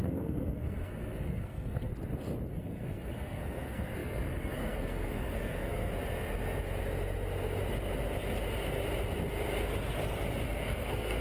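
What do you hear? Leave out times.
Wind buffeting the microphone of a camera on a moving bicycle, mixed with road and street-traffic noise.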